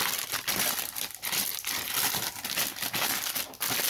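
Plastic courier mailer bag crinkling and rustling in irregular strokes as it is pulled and torn away from a cardboard box, loudest about a second before the end.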